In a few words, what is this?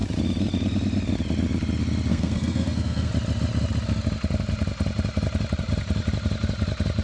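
motorcycle engine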